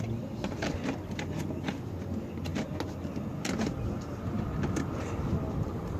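White vinyl soffit panels clicking and clattering irregularly as they are handled and slid up into the channel under the eave, the loudest clacks at the very start and about three seconds in, over a steady low rumble.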